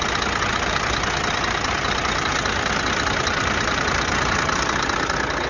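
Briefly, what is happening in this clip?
Scania P114 truck's inline-six diesel engine idling steadily.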